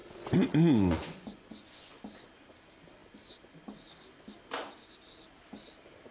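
A man coughs sharply, about half a second to a second in. Then comes the faint, intermittent scratching of a dry-erase marker writing on a whiteboard.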